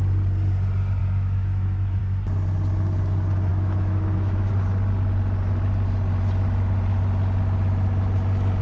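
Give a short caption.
Takeuchi TB235-2 mini excavator's diesel engine running steadily with a deep hum.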